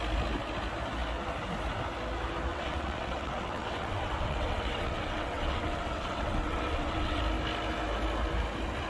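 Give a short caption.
Heavy diesel engines of an excavator and dump truck running steadily with a deep rumble.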